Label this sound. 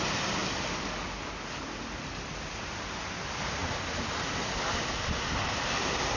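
ocean waves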